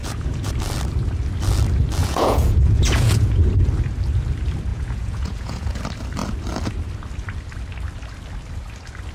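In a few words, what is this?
rain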